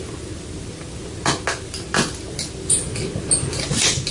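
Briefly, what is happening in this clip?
Scattered small clicks and taps from a screwdriver tightening the screws of a Lenovo ThinkPad E15's bottom cover.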